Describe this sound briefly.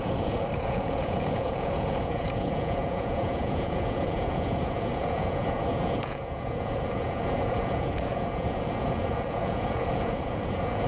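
Steady rush of wind over a bike-mounted camera's microphone, with road-bike tyres rolling on tarmac, while riding along a country lane at speed. It dips briefly a few times.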